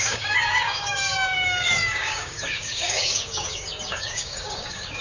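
A rooster crows once, a drawn-out call of about a second and a half that falls slightly in pitch, starting about half a second in, over the scattered chirping of caged birds.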